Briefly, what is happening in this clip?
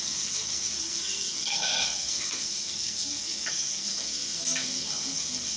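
Steel kitchen dishes and utensils clattering now and then.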